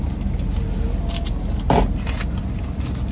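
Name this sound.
car engine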